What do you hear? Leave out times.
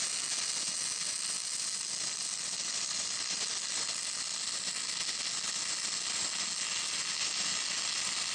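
Wire-feed arc welding on steel structural angle bar.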